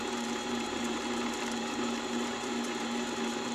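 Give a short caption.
Mini-lathe running steadily under light load as a 0.5 mm drill bit cuts into a turning brass screw: the motor and gear train give an even mechanical whine with several held tones.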